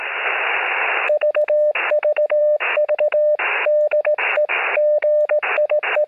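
Radio static hiss for about a second, then Morse code: a single-pitch tone keyed in short and long beeps, heard through a radio receiver, with bursts of static filling the pauses between characters.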